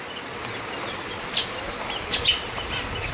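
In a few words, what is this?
bird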